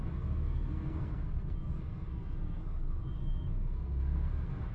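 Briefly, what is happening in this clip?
Lorry's diesel engine running, heard from inside the cab.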